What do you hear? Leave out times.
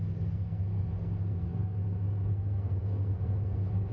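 Cab of a 060-EA electric locomotive running with a passenger train: a steady low hum over rumbling wheel and rail noise.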